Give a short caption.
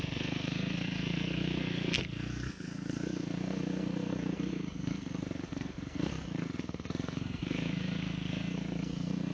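Enduro dirt bike engine running at a steady pace while riding, heard from on the bike, with the bike clattering over rough trail.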